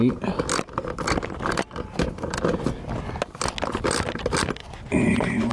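Irregular sharp clicks, taps and scrapes of metal from hands and a tool working a security light fixture's mounting hardware.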